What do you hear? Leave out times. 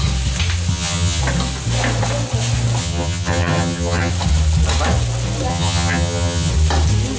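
Fried rice sizzling in a hot steel wok while a metal spatula scrapes and knocks against the pan, tossing and spreading the rice, with many irregular clanks over a steady sizzle.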